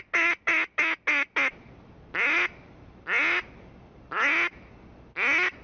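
Hand-blown duck call worked close by, quacking like a hen duck: a long quack, a quick run of about seven short quacks, then four slower, drawn-out quacks about a second apart.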